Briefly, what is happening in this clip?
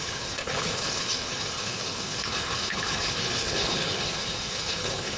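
Hand-held flares burning with a steady hiss. A few sharp clicks are scattered through.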